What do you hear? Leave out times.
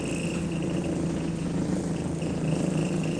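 Bus engine running steadily, heard from inside the passenger saloon: a low drone with a steady high whine over it from the engine cooling fan, on a bus the uploader says is in limp mode.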